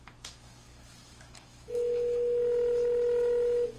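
Telephone ringback tone over a speakerphone: one steady two-second ring starting about two seconds in, as an outgoing call rings at the other end. A few faint clicks come before it.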